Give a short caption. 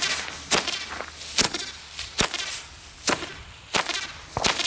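Tricktrack firework cracker.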